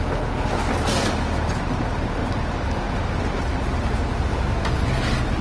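Steady low rumble of a vehicle engine running under outdoor noise, with faint short knocks about half a second in and again about four and a half seconds in.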